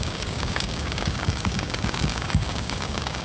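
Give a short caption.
Large brush-pile bonfire burning hard: a steady rush of flames with frequent sharp crackles and pops from the burning branches.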